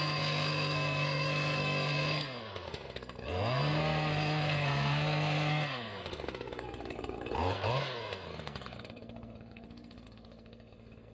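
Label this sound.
power tool engine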